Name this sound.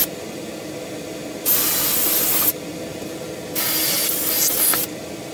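cordless drill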